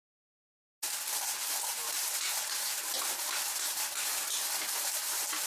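A brush scratching paint onto the paper skin of a ribbed paper lantern: a crackly rasping made of many quick, irregular small strokes. It starts suddenly about half a second in, after silence.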